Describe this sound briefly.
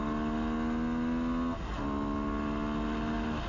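Yamaha sport motorcycle's engine pulling under throttle, its pitch rising slowly.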